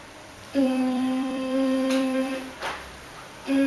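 A phone ringing for an incoming call: a steady, low, hum-like ring tone, one long ring of about two seconds and then a second, shorter ring near the end.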